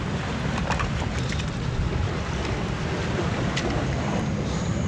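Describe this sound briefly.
Steady wash of sea surf against a rocky shore.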